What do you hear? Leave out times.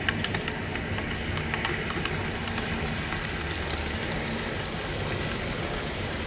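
Model freight train rolling along its track: a steady electric motor hum and wheel rumble, with a few sharp clicks scattered through it.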